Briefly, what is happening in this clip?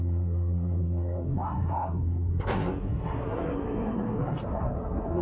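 Bofors 155 mm howitzer firing.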